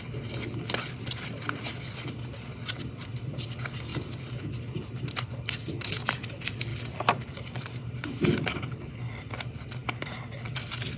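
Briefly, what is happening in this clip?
Blue origami paper being folded and creased by hand: irregular crisp crackles and rustles of the paper, over a low steady hum.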